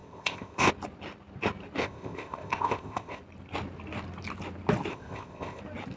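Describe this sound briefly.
Close-miked chewing and mouth sounds of a person eating smoked pork and rice by hand, a steady run of irregular short clicks and crackles.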